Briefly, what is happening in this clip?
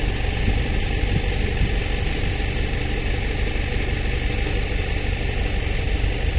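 Excavator's diesel engine idling steadily, a continuous low rumble with a constant hum.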